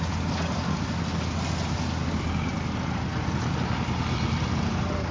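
Crane truck's diesel engine running steadily at a low idle, driving the loader crane's hydraulics while it lifts the load.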